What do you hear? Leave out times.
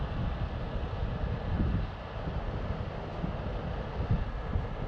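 Heavy rotator tow truck's diesel engine running steadily under load as its boom swings a suspended 40 ft shipping container. A vehicle warning beeper sounds in a long run of repeated beeps.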